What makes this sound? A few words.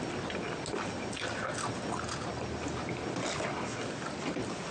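chewing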